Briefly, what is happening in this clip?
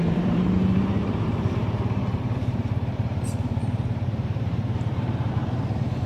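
A motor vehicle engine running.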